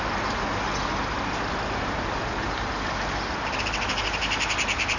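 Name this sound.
traffic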